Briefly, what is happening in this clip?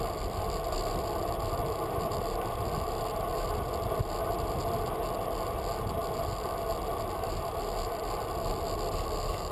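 Bicycle riding over a street: steady rolling noise from the tyres, with the bike's rattle.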